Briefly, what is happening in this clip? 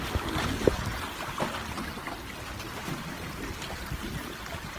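Water lapping and sloshing among shoreline rocks over an uneven low rumble.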